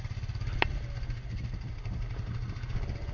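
Polaris 550 ATV engine running at low speed as the quad crawls over a rocky trail, a steady low rumble, with a single sharp click about half a second in.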